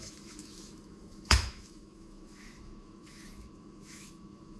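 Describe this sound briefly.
Knife cutting raw chicken breast on a wooden cutting board: longer scraping strokes as the blade is drawn through the meat, and short knocks as it meets the board.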